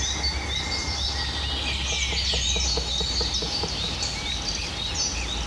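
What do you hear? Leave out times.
Many small songbirds singing and calling at once, a dense chorus of short chirps and trills, over a steady low rumble with a few soft thumps.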